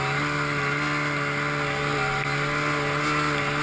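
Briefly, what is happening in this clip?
Snowmobile engine running under way.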